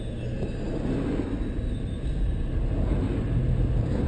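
Small car driving, its engine and road noise heard from inside the cabin as a low rumble that grows louder about a second in. A single sharp click comes near the end.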